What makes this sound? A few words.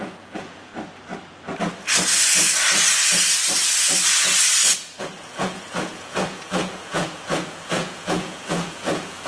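steam locomotive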